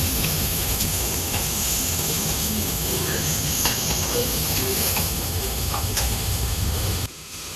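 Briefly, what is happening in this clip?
Slices of hanwoo beef sizzling on a hot round iron grill pan, a steady frying hiss with a few light clicks.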